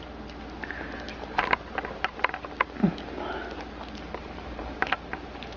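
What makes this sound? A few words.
puppy eating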